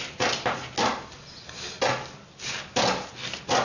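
Scissors snipping through brown pattern paper, a cut roughly every second, five or six in all.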